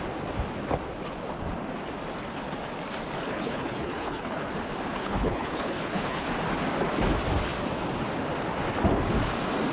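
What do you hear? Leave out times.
Whitewater rapids rushing and splashing around a kayak running them, heard close at water level, with gusts of wind buffeting the microphone.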